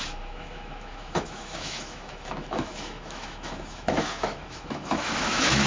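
A folding wooden garden table being pulled out of its cardboard box: scattered knocks and taps of the wooden slats against the box, then near the end a longer, louder scrape and rustle of wood sliding out of the cardboard.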